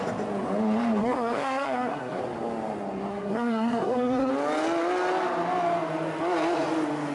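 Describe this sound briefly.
Porsche 997 GT3 RS race car's flat-six engine revving up and down through tight turns, with brief lifts off the throttle.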